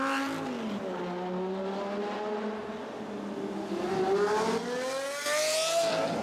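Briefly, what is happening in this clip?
Lamborghini Aventador LP700-4's 6.5-litre V12 through a Powercraft aftermarket exhaust. It idles steadily, is blipped in two sharp revs, settles back to idle.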